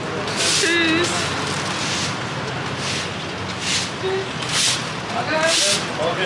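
Indistinct voices talking, with about seven short hissing bursts coming roughly once a second.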